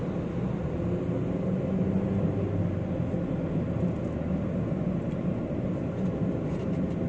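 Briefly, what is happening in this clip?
Steady road noise heard from inside a moving car: a low engine and tyre rumble at cruising speed.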